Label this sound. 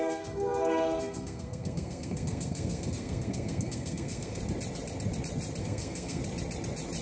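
train horn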